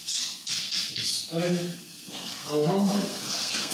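Chalk writing on a blackboard: a quick run of short scratches and taps through the first second or so, then a voice murmuring briefly twice.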